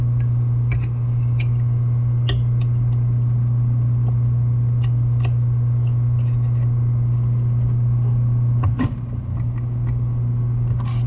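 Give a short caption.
Clutch motor of a Consew 226 industrial sewing machine humming steadily as it idles.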